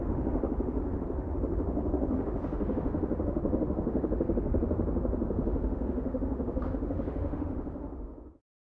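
Steady low rumble of city traffic, faded out to silence shortly before the end.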